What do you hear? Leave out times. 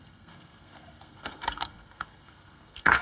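Soft footsteps on a floor.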